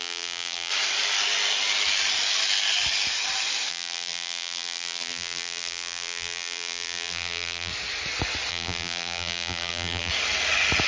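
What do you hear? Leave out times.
Märklin HO-scale E 18 electric locomotive model running with its coaches over metal track: a steady whirring hiss of motor and wheels.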